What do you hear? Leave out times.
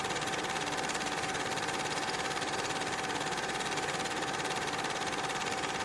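Cine film projector running: a steady mechanical whirr with a constant mid-pitched hum, unchanged through the whole stretch.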